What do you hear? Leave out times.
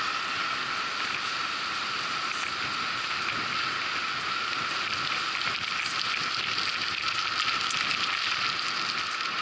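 Steady hiss of bicycle tyres rolling on a road while riding, with a faint steady whine under it.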